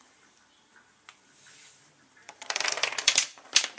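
A homemade contraption set going: after a quiet start, a quick clatter of small hard objects clicking and rattling against each other begins about two and a half seconds in, with a few louder knocks near the end.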